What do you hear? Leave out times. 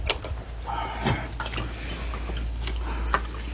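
Scattered small clicks and smacks of a person eating raw oysters up close to the phone.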